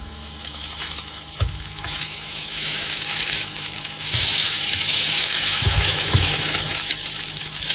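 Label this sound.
frying food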